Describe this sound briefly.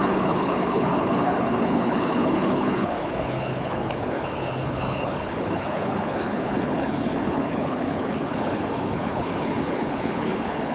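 Model trucks' onboard sound units playing simulated diesel engine noise as the 1/14 scale trucks drive, over the steady din of a busy hall. The sound changes abruptly a few times.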